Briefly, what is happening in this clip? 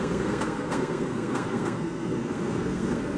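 New York City subway train rolling past the platform and out of the station: a steady rumble of wheels and running gear, with many sharp clicks as the wheels cross rail joints.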